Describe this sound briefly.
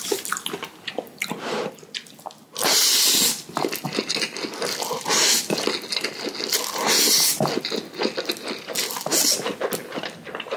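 Close-miked eating of ramen noodles: chewing, with a few loud slurps.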